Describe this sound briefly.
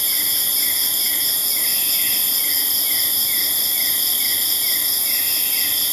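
Chorus of rainforest insects: several high-pitched trills layered together.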